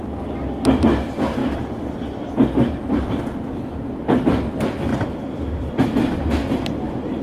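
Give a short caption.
Train running, heard from inside a carriage: a steady rumble with repeated clicks as the wheels pass over rail joints.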